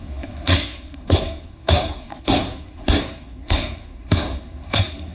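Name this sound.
hand tamper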